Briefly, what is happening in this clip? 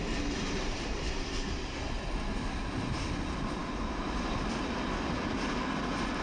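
Loaded container wagons of a freight train rolling past, wheels clattering on the rails with scattered knocks.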